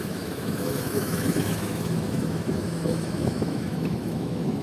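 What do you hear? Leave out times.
Road traffic heard from a moving bicycle: a steady mix of motor-vehicle engine hum and tyre noise, with no single event standing out.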